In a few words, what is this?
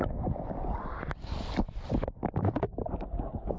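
water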